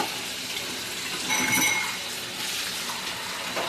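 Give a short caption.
Kitchen tap running into a stainless steel sink while dishes are washed by hand, with several sharp clanks of dishes against the sink.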